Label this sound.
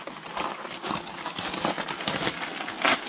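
bike tyres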